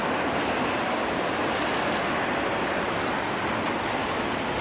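Steady outdoor rushing noise with no distinct event, with a few faint high chirps near the start.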